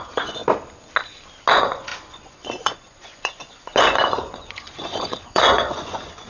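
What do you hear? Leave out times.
Hollow fired-clay bricks clinking and clattering against one another and on concrete as they are picked from a pile and tossed onto a slab.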